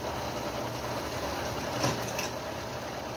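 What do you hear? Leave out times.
Iron wire straightening and cutting machine running.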